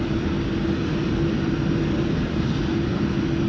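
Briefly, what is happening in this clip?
Steady cabin noise inside a Boeing 787-9 taxiing after landing: an even rumble and hiss from the idling engines and cabin air, with a constant low hum running through it.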